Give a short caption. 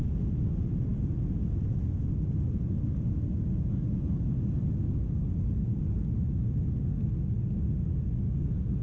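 Inside the cabin of a Boeing 747 during takeoff and climb-out: the four jet engines at takeoff power make a loud, steady low rumble that does not change.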